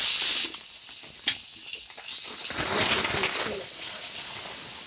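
Curry leaves hitting hot oil in a tempering of mustard seeds, cumin and dried red chillies: a loud burst of spitting sizzle that drops off sharply under a second in, then a steadier, quieter sizzle and crackle of the frying spices.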